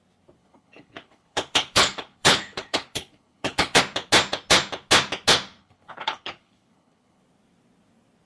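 Hammer blows on a pipe cutter's rust-seized slider bar to knock it free: a few light taps, then two runs of hard, quick metallic strikes about four a second, and two last blows.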